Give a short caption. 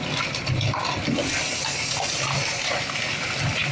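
A 20 HP multipurpose shredder chewing through polyethylene drums: a continuous rough crunching and cracking of plastic.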